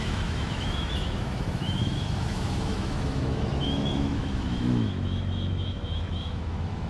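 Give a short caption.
Road traffic passing on a busy city street: a steady rumble of cars and buses.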